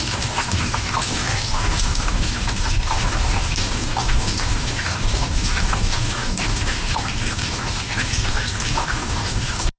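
Water trickling and dripping: a steady wash with many small irregular drips, which cuts off suddenly about nine and a half seconds in.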